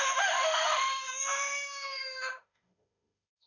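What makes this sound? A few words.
rooster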